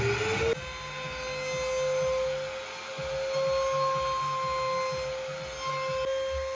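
Handheld electric woodworking power tool spinning up with a rising whine in the first second, then running steadily at a high pitch.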